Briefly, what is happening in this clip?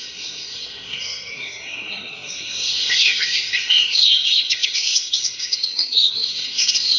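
Oriental magpie-robin (kacer) singing a long, rich run of quick, varied whistled phrases that slide up and down in pitch.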